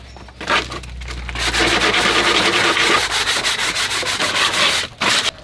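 Sandpaper rubbed by hand on the top of a wooden pallet-board stool: fast, even back-and-forth scratchy strokes, starting about half a second in and stopping shortly before the end. A short burst of noise follows near the end.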